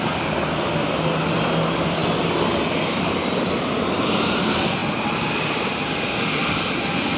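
Boeing 737-700's CFM56-7 turbofan jet engines running at taxi power: a loud, steady rush. A thin high whine grows stronger about halfway through as the engine intakes swing toward the listener.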